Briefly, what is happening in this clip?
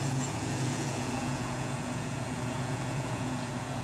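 Car engine held at steady high revs while the rear tyres spin in a smoky burnout.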